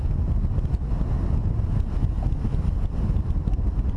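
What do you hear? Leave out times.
Wind buffeting the microphone of a camera mounted on a hang glider in flight: a steady low rumble of rushing air.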